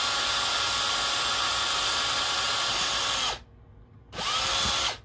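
Cordless drill with a 1/16-inch bit running steadily as it bores a small hole through a drone's plastic cover; it stops suddenly about three seconds in, then runs again briefly for under a second and winds down.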